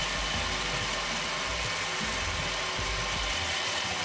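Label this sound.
lathe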